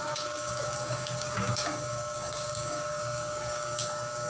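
Egg and diced-potato omelette mixture sizzling in hot oil in a frying pan: a steady hiss with scattered small pops and crackles.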